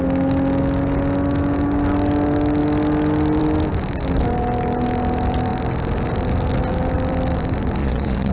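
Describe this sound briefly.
Infiniti G37S sedan's 3.7 L V6, fitted with a Topspeed exhaust and Berk resonated test pipes, heard from inside the cabin under wide open throttle.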